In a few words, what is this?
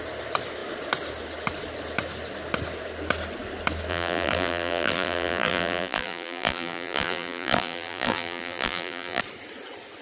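bamboo chopping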